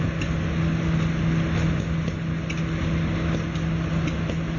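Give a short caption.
Belt-driven shingle mill running and cutting a wood block into shingles: a loud, steady hum with scattered sharp clicks and rattles from the machine.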